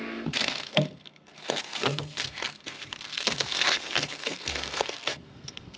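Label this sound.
plastic bag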